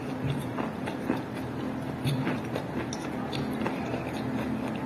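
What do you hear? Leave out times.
Close-mouthed chewing of chalk pieces soaked in kaolin paste, with many small, irregular crunches and crackles.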